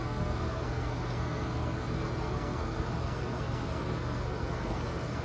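Steady hum of a running fan: a constant low drone under an even hiss.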